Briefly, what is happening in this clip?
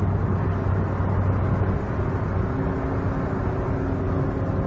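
Container ship's engine droning steadily as it passes at close range: a low, continuous hum carrying several steady tones.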